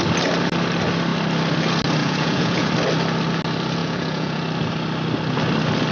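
A small vehicle engine running steadily at an even pitch, with a few short knocks.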